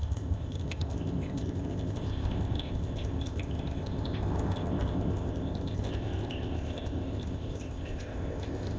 impressive architecture by architects Schultes & Frank, great acoustic inside. in the middle o this space, there's a little fountain with a white egg floating over the water. the deep rumble comes from the heavy iron gates at the entrance.